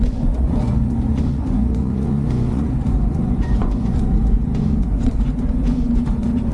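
Motorcycle engine running steadily while riding, a continuous low drone.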